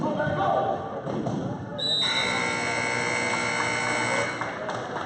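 Basketball gym buzzer sounding one steady, loud tone for about two and a half seconds, starting a little before halfway in and cutting off sharply. Before it, spectators call out and a basketball bounces on the court.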